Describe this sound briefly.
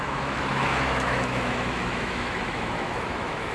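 Motorcycle riding in traffic: steady wind rush on the microphone over engine and road noise.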